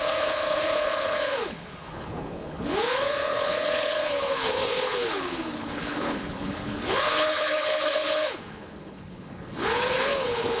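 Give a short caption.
FPV quadcopter's motors and propellers whining, heard from its onboard camera, the pitch rising and falling with the throttle.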